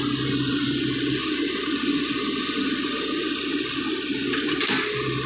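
Sany SY55C mini excavator running steadily, its engine hum under a rushing noise, with one sharp knock about five seconds in.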